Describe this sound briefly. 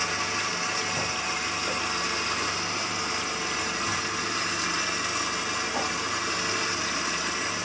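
Honda 150 four-stroke outboard motor idling steadily, under an even hiss.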